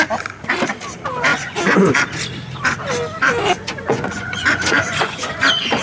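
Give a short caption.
Mixed poultry flock of helmeted guineafowl and chickens calling as they feed: many short, harsh calls in quick succession, overlapping one another.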